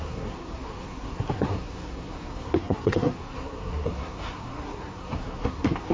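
Scattered light knocks and clicks, with a quick run of four or five about two and a half seconds in, over a steady low background hum: handling and footfall noises as someone moves through a boat's cabin.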